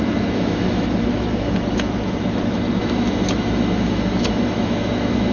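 Front-panel push-button switches on a Texas Star DX 667V CB amplifier clicking three times, over a steady low hum.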